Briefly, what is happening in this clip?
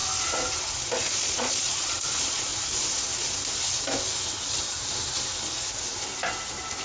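Chopped onions and ground spices sizzling in hot oil in a nonstick frying pan, stirred with a wooden spatula that scrapes and taps against the pan now and then.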